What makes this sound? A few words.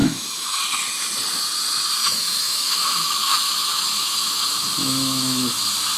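dental suction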